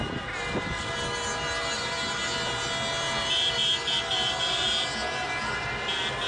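Many car horns honking together in a celebrating street crowd, several held at once. About halfway through, and again near the end, come runs of short, rapid high beeps.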